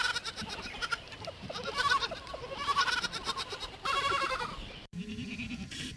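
A herd of domestic goats bleating: about five wavering calls one after another, overlapping the faint murmur of the herd, with a lower call after a sudden cut near the end.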